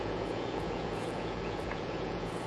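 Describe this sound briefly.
Steady outdoor background noise, an even rumble and hiss.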